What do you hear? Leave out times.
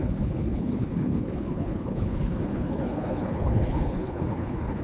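Indistinct voices over a steady low rumble, like a vehicle interior recorded on a phone.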